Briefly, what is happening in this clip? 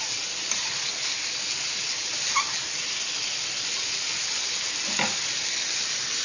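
Liver pieces with chopped peppers, garlic, spices and vinegar sizzling in a hot frying pan.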